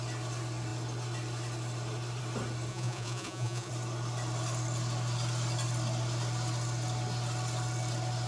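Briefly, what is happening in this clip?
Imextech electric drum coffee roaster running mid-roast: a steady low hum from its drum motor and fan.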